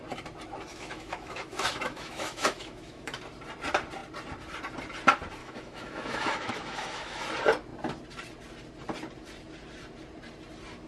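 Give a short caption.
Scattered clicks and knocks of cookware and utensils being handled.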